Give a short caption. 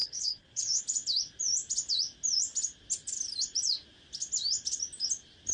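Leafbird (chim xanh) singing a fast, varied run of short high chirps and sweeping notes in bursts with brief pauses, over a steady faint hiss.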